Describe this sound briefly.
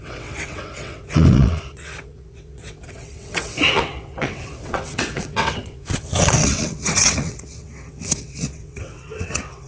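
Pencil drawing on paper: scattered faint strokes and scratches.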